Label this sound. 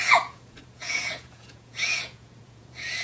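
gasp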